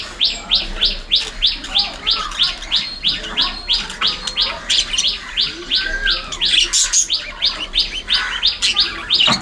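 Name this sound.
budgerigar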